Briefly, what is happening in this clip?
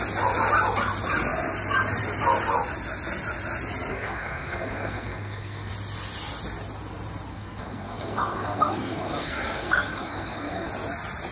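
Garden hose with a spray nozzle spraying water onto a kennel's wooden floor, washing away dog waste. The steady hiss stops briefly several times as the spray is let off and started again.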